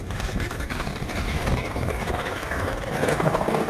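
Skateboard wheels rolling over paving stones: a steady rumble that grows louder and more rattly about three seconds in.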